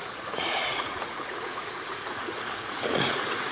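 Steady rush of a swollen, fast-flowing river.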